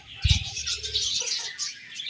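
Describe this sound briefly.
A colony of budgerigars chirping and warbling together, a dense, busy mix of many overlapping high chirps and twitters.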